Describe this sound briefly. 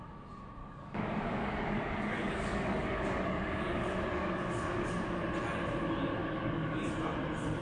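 Elizabeth line Class 345 electric train arriving into an underground platform.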